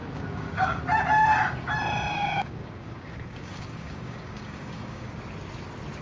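A rooster crows once, starting about half a second in and lasting about two seconds, the last note held steady before it cuts off.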